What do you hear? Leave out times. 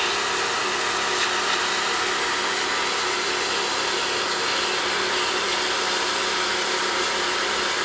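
High-pressure washer running steadily: a steady hiss of the water jet blasting moss and algae off concrete paving tiles over the hum of the washer's pump motor.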